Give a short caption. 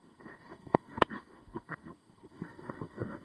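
Irregular rustling and crackling with sharp clicks, like something rubbing and tapping against the microphone; no engine is heard running.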